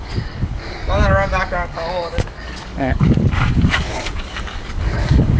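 Feet and hands thudding heavily against a plywood parkour wall near the end as a runner dashes over it.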